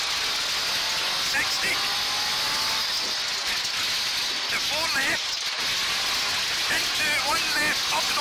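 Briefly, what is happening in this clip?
Ford Escort Mk2 rally car's Pinto four-cylinder engine running hard, heard loud from inside the cabin. The engine note rises and falls through gear changes, under a steady rush of road and tyre noise.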